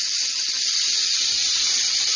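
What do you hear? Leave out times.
KATO KiHa 82 N-gauge model train running on its track: a steady high hiss of motor and wheels with a faint low hum.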